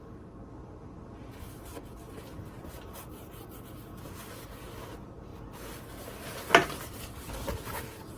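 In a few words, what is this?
packaging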